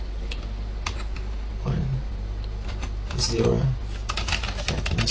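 Typing on a computer keyboard: a run of quick, irregular key clicks, with a steady low hum beneath.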